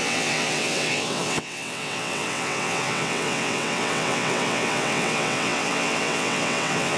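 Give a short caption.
Countertop blender set to mode 3, running loud and steady as it blends milk, chocolate syrup and ice into a thick drink.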